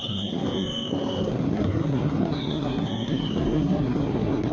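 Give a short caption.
Fireworks display: a dense, continuous barrage of bangs and crackling.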